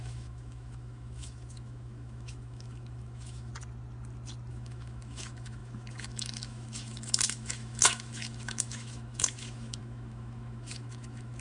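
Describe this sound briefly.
Clear slime with coloured pieces inside being squeezed and kneaded by hand, giving scattered clusters of sharp crackles and pops over a steady low hum.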